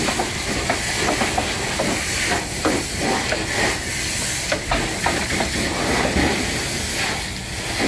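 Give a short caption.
High-pressure washer jet spraying water onto a truck trailer: a loud, continuous hiss with spatter that surges and shifts as the jet moves across different surfaces.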